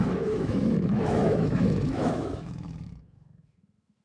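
A lion roaring: one long, loud roar that fades away about three seconds in.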